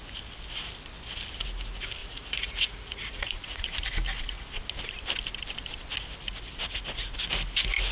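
Animal activity close to the microphone: scattered rustling and small clicks, busiest through the middle, with one louder sharp click about seven and a half seconds in.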